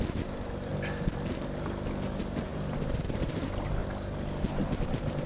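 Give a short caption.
Boat's outboard motor running steadily at trolling speed, with a few small knocks from the boat.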